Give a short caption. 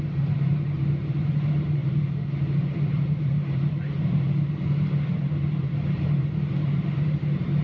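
Jet airliner cabin noise while taxiing: a steady loud drone with a low hum from the engines and air system, holding one pitch throughout with no spool-up.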